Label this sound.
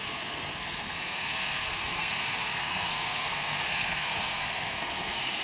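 jet engine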